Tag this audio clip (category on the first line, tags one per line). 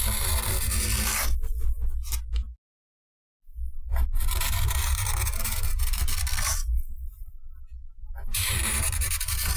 Sound effects > Objects / House appliances
arcitecture
chalk
draft
drafting
draw
drawing
line
marker
pencil
scrape
scraping
write
writing